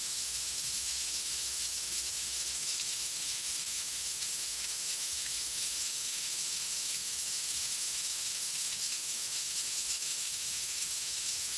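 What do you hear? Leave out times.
Steady rain from a rain storm: an even hiss of falling rain with many tiny drop ticks, holding one level.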